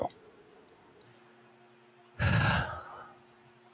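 A man's single heavy, exasperated sigh with some voice in it, about two and a half seconds in, trailing off.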